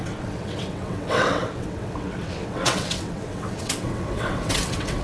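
A person's breath, one audible exhale like a sigh about a second in, followed by a few small sharp clicks or crackles from handling something in the hands, over faint room hiss.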